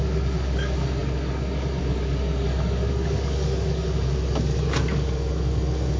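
Radio-controlled Cat excavator model running as it drives along on its tracks: a steady low rumble with a faint hum, and a couple of faint clicks about four and a half seconds in.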